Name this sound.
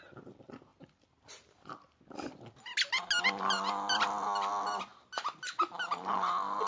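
dog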